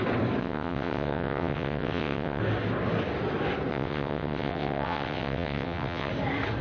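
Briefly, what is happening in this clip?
Plastic shopping bags rustling and crinkling close to the microphone as packed groceries are handled, with scattered small clicks and faint voices in the background.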